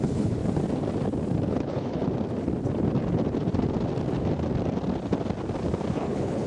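Wind buffeting the microphone over water splashing and churning against the boat's side as a hooked blue marlin thrashes alongside.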